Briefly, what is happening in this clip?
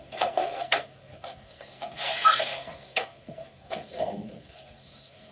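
Plastic pipes being fed through drilled holes in wooden boards: irregular scraping and rubbing of pipe against wood.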